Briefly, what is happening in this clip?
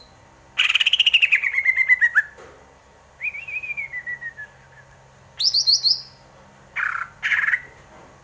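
Caged green leafbird (cucak ijo) singing.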